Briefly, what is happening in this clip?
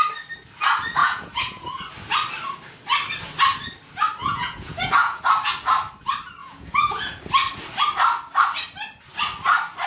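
Caged dogs yipping, whining and barking at feeding time while bowls of food are brought to them.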